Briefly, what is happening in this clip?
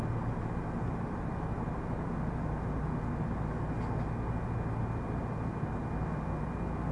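Kintetsu 3200 series electric train running at steady speed, heard from inside the car: a continuous rumble of wheels on rail with a low hum and a thin, steady high tone.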